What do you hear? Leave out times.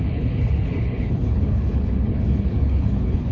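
Steady low rumble of a Shinkansen bullet train running at speed, heard from inside the train. The noise changes abruptly a few times.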